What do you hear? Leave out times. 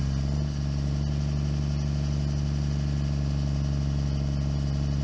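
Muck cart's engine running steadily while the machine stands still.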